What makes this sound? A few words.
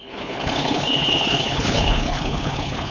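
boat engine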